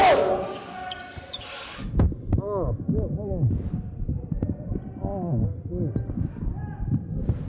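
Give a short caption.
Basketball game in a gym: a ball bouncing on the hardwood court and sharp knocks, with indistinct voices echoing through the large hall.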